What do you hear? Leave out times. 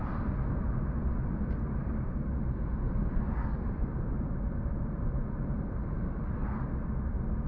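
Road noise inside a moving car's cabin: a steady low rumble of engine and tyres on asphalt.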